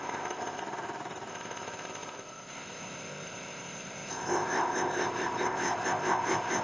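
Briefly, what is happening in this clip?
Milling machine spindle driving a disc-shaped slot cutter through the breech end of a steel rifle barrel, cutting the extractor slot.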